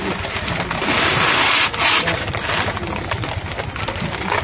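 Rustling of a new saree being taken out and unfolded: a swish that builds to a peak a little before two seconds in, then a shorter one.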